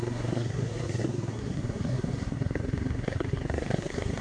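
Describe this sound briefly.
ATV engine running steadily at trail speed, heard from the rider's helmet, its pitch swelling and easing slightly as the throttle changes.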